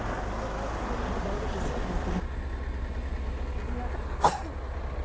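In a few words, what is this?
vehicle engine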